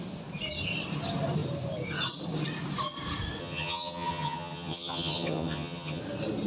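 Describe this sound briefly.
Birds in an aviary calling.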